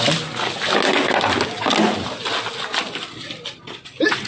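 Crunching and rustling of dry debris, wood and a woven plastic sack being handled, with a few short, louder crackles about a second in and again about two seconds in.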